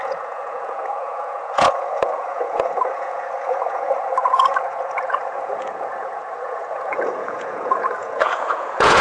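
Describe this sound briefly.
Muffled water gurgling and sloshing heard through a camera held underwater, cut off at both the low and high end, with a few sharp knocks.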